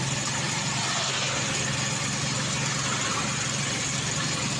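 Engine of a moving vehicle running steadily, with road and wind noise. A brief louder rush of noise comes about a second in.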